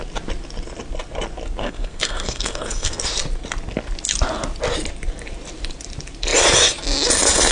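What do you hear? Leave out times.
Close-up eating sounds: biting and chewing sticky braised meat in a thick glaze, with many small wet clicks and smacks.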